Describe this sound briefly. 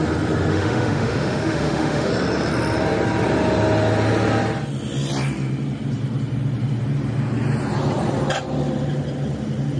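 Diesel engines of road rollers running steadily while they compact fresh asphalt, with a low, even engine hum.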